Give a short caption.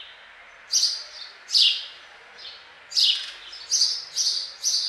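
House sparrow chirping.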